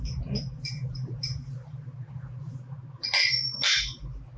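A metal spoon clinking and scraping against a small glass bowl, a quick run of light clicks, as condensed milk is scooped out, then two louder clinks of a utensil against a stainless steel saucepan a little after three seconds in.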